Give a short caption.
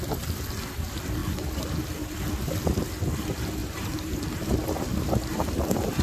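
Wind buffeting the microphone and tyre noise from an e-bike riding along a wet path, with a steady low hum underneath.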